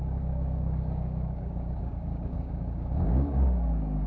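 Car engine running with a steady low note, given one quick rev about three seconds in that rises and falls back.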